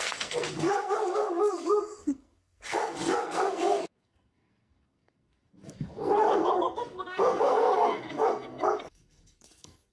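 Dogs barking in two runs of a few seconds each, with a short silence between them.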